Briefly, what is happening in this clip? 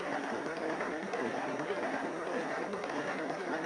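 Impact-sound tapping machine running: camshaft-lifted steel hammers drop onto the floor in a fast, even rhythm, the standard test source that simulates footfall.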